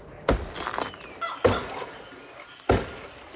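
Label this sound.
chopping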